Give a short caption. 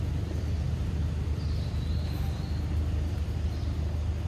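A steady low rumble with a hum in it runs throughout, the loudest thing heard.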